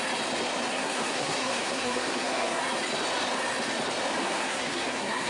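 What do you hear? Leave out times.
Union Pacific freight train of tank cars rolling past: a steady noise of steel wheels on rail with repeated clicking as the trucks cross rail joints.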